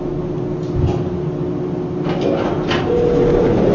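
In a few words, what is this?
elevator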